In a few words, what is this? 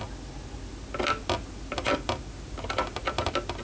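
soldering iron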